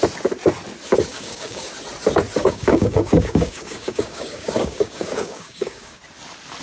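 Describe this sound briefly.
Irregular handling noises.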